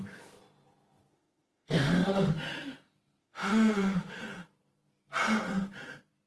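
A person sobbing in four heavy, gasping cries about one and a half to two seconds apart, each voiced and breathy with silence between.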